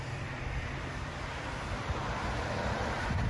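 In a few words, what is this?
truck exhaust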